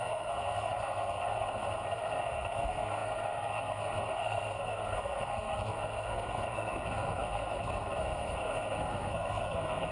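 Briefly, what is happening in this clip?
Steady rush of wind and tyre noise from a road bicycle coasting downhill at speed, heard through a handlebar-mounted camera, with no change in pitch or level.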